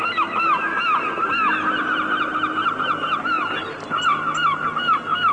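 Many birds calling at once: a dense stream of short, overlapping calls that bend down in pitch, several a second, with no break.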